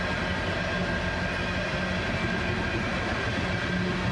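Loaded coal hopper cars of a freight train rolling past: steady noise of steel wheels running on the rails.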